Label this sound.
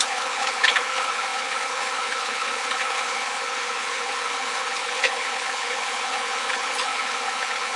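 drill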